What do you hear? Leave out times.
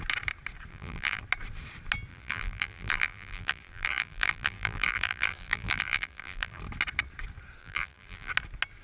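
Handling noise of a moving GoPro action camera and its mount. Many irregular sharp clicks and knocks, with short scuffing rustles in between.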